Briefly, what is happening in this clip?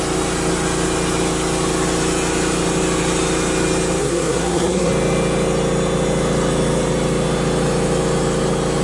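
Norwood LumberMax HD38 portable band sawmill's engine running slowly.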